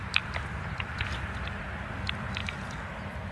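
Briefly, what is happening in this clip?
Hand digging spade cutting into loose, clod-filled field soil.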